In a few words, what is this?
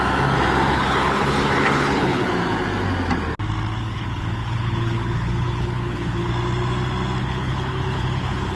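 tractor engine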